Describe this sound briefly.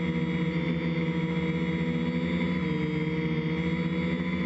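3DR IRIS quadcopter's electric motors and propellers running, heard from the camera on board: a loud, steady buzzing whine whose pitch wavers slightly up and down as the drone manoeuvres.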